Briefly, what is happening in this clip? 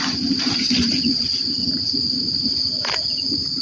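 A steady, shrill chorus of insects holding one high pitch without a break. Over it are a few sharp knocks.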